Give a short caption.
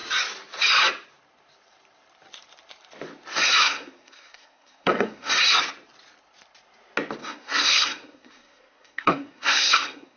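Wooden coffin smoother planing hardwood, freshly tuned and taking test cuts. It starts with a quick run of fine scraping on wood.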